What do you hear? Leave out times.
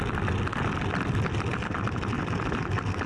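Steady rush of wind over an action camera's microphone, mixed with tyre and road rumble, from a bicycle descending a rough paved road at speed.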